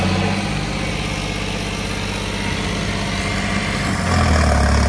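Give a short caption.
John Deere 5105 tractor's three-cylinder diesel engine running steadily.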